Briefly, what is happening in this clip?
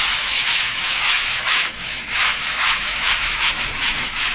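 Cloth rag scrubbed back and forth over a glass grinding slab, wiping off residue of pigment paste ground in linseed oil.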